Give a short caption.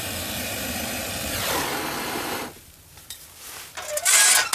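Clear plastic stretch wrap crinkling and tearing as it is peeled off a freshly painted moped frame.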